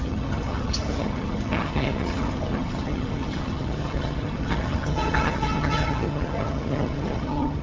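Outdoor background of distant voices and a steady hum, with a car horn sounding for a little over a second just past the middle.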